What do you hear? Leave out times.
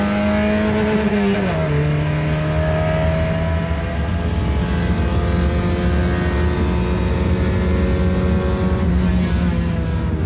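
Naturally aspirated Kadett GSI 2.0 four-cylinder with a 4-into-1 header and no air filter, heard from inside the stripped cabin while driven hard on track.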